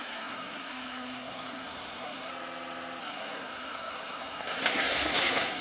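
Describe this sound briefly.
Rottne H11E forest harvester running steadily.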